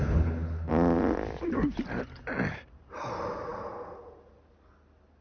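A man straining on the toilet: short pitched groans and fart noises, then a long breathy sound that fades away about four and a half seconds in.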